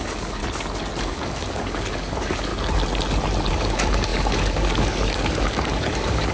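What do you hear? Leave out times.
Goat stew boiling in a large aluminium wok, its broth bubbling and spitting in a steady stream of small pops.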